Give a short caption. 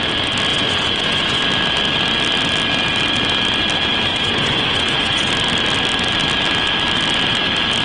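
Helicopter in low flight heard from inside the cabin: a loud, steady high turbine whine over a dense, even rush of rotor and airflow.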